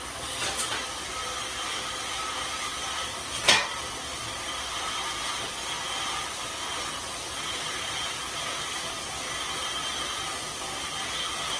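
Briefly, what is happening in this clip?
Road bike tyres spinning hard on InsideRide rollers during a zone-five effort: a steady whir and hiss.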